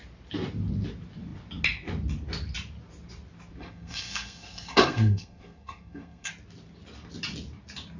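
Eating sounds: fried chicken being chewed and pulled apart by hand, with foil crinkling and a spoon clicking and scraping on a metal tray. About halfway through there is a short sound that falls in pitch.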